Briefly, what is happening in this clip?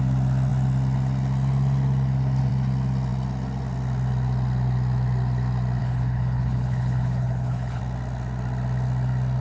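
Old International crawler loader's engine running steadily as the machine drags a log on a chain, a deep, even drone with only slight dips in level.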